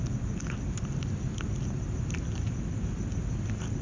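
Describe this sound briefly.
A cat chewing and crunching a rat she is eating whole.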